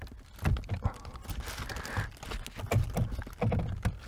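A heater core is being worked out of its plastic heater housing under the dashboard. There are irregular light knocks, clicks and scraping of plastic parts as it catches at a tight spot.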